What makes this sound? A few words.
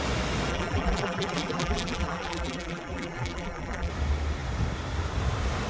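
ocean waves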